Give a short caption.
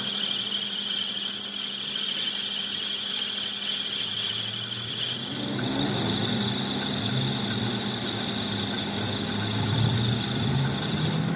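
Metal lathe turning a steel sleeve: the cutting tool squeals in steady high-pitched tones over the machine's hum, and the pitch changes abruptly several times.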